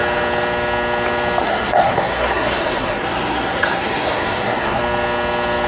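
Steady electrical hum, with a few faint clicks and scrapes of a scoring tool working wet clay. The sharpest click comes about one and a half seconds in.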